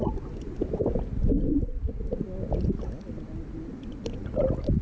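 Water sloshing and bubbling around a submerged camera, heard as dull, irregular low surges and rushes through the water.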